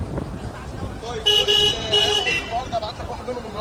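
A vehicle horn sounds two short toots about one and a half seconds in, over low street noise, followed by faint voices.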